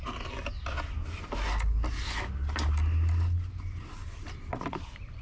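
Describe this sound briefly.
Glued leather knife sheath being sanded by hand.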